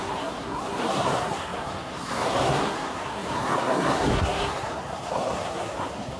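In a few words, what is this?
ocean waves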